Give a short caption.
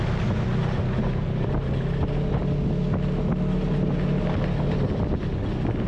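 Engine of a Polaris RZR side-by-side running steadily while driving along a dirt trail, with wind buffeting the onboard microphone.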